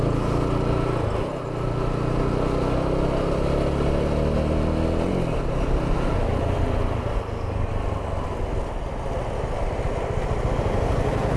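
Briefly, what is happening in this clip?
TVS Apache RTR 200 4V's single-cylinder engine pulling away and accelerating, its pitch rising.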